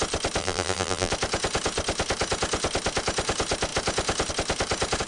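A loud, rapid, even rattle of about ten strokes a second, like machine-gun fire, that fades out near the end.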